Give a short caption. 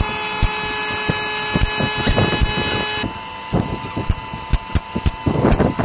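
Pneumatic nail gun shooting nails into a pine partition frame: many sharp cracks at uneven intervals.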